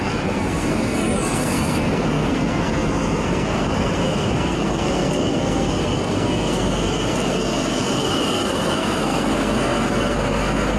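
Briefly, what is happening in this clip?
Class 43 HST passing close by: the coaches and rear power car rumble and rattle over the rails.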